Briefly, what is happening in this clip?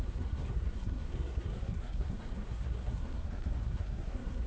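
Steady low rumble of an aircraft's engines and airflow, heard from on board, with a faint high whine over it.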